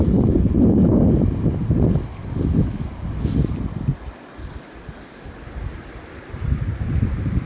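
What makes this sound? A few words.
wind noise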